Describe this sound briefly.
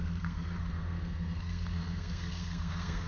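A steady low machine hum from an engine or motor, holding even throughout, with a hiss over it.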